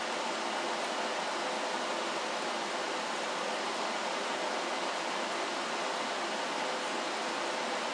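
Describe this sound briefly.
TIG welding arc hissing steadily while a handle is welded to a steel door, with three sharp pops along the way.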